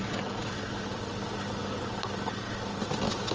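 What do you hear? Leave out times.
Light pattering, scratching and rustling with a few sharp clicks around a small animal cage with metal bars. The sounds come in scattered bursts.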